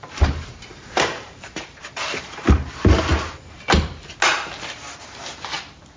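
Steel bumper brackets handled and set down on a wooden workbench: a series of separate knocks and clunks, some dull and deep, the sharpest about a second in and again about four seconds in.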